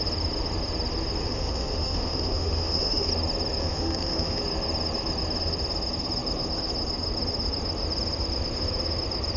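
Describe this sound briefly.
Night insects chirring in a steady, high, pulsing trill, over a faint low rumble.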